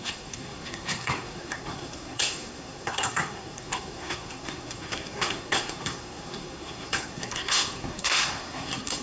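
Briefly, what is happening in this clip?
Scattered small metallic clicks and taps as screws are taken out and the metal drive bracket is lifted from a Zotac ZBOX CI660 nano mini PC's case.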